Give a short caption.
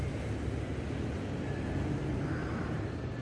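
Steady low rumble of city road traffic, heard from a moving bicycle.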